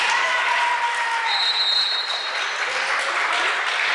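Spectators in a gym clapping and cheering, with shouted voices in the crowd. A high whistle blows for about a second near the middle.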